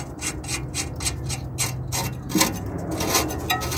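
Nut being spun by hand onto a rusty exhaust flange stud between the catalytic converter and the flex pipe: short metal-on-metal scraping strokes of the threads, about four a second.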